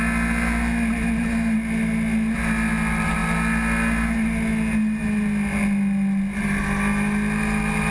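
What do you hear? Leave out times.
Honda CBR600RR sport bike's inline-four engine running at cruising revs.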